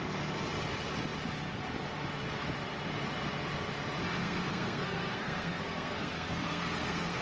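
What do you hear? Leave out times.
Motorcycle engine running steadily at cruising speed, heard from the rider's own bike, under a constant rush of wind and road noise.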